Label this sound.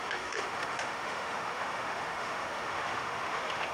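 tape measure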